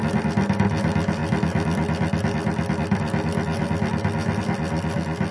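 Cello played with fast, even repeated bow strokes on low notes, making a steady pulsing drone.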